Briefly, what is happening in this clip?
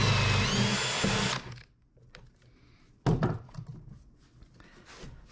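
Cordless drill boring a 35 mm hinge cup hole into a wooden cabinet door, plunged in and out repeatedly.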